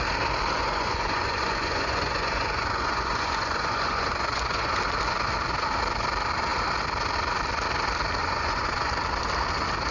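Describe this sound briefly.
Portable canister gas stove burning steadily under a pot: a constant, even rush of noise with a low rumble beneath it.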